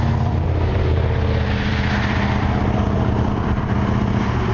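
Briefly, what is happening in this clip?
Steady low rumble of wind on the microphone, with road vehicles passing.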